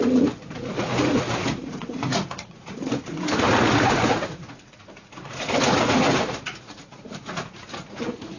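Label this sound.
pigeon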